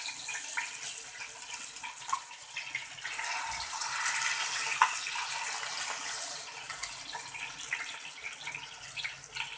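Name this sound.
frying oil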